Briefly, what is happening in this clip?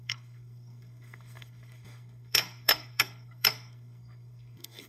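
Tableware handled while preparing buttered toast.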